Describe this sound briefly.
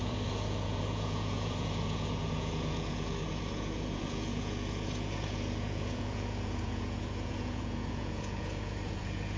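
Engine of a Steiner tractor mowing with a front-mounted mower deck, running steadily.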